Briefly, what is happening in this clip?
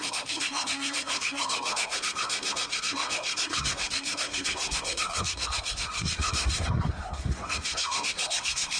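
Hand-drill friction fire-lighting: a mullein spindle spun fast back and forth between the palms, grinding in the notch of a wooden hearth board.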